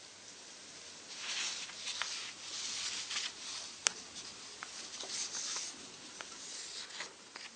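Sheets of paper rustling as they are handled and turned over, with several sharp crackles among the rustles. It starts about a second in and eases off near the end.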